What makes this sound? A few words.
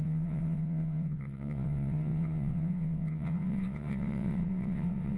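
car engine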